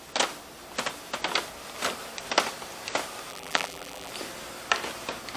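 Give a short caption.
Footsteps going down a carpeted wooden staircase.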